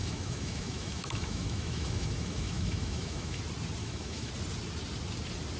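Rain falling steadily, an even hiss, with two quick sharp taps close together about a second in.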